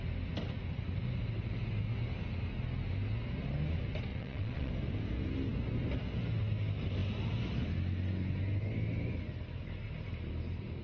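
Motorcycle engine running at low road speed, its note rising and falling slightly, then easing off about three-quarters of the way through.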